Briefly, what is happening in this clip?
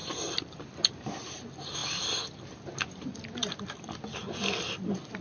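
Close-up eating sounds: chewing and lip-smacking, with the hand squishing and mixing rice on a wooden plate, giving scattered small clicks and wet smacks.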